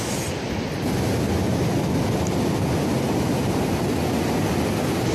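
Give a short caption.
Steady noise of ocean surf breaking on a sandy beach, mixed with wind on the microphone.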